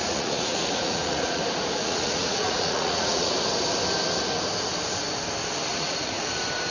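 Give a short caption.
F-35's Pratt & Whitney F135 jet engine running at taxi power, a loud steady roar with a high whine that drifts slightly lower.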